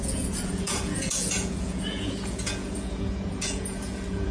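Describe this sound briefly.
Serving spoon scooping rice from a dough-sealed biryani pot, clicking and scraping against the pot.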